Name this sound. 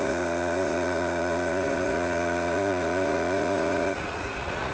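motorized bicycle engine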